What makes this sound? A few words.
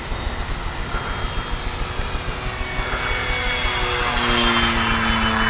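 model airplane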